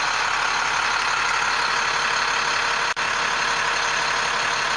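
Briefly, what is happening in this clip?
International 4300 box truck's diesel engine idling steadily, heard from inside the cab as an even hum and hiss with a few faint clicks.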